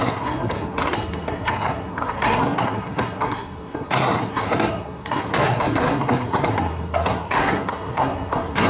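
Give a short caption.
Clear plastic bottles and lids crinkling and clattering against each other as they are handled and moved.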